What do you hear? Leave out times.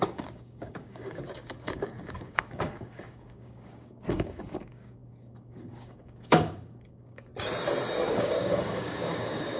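Papers and desk items being shuffled and set down, with rustles and light knocks and one sharper knock.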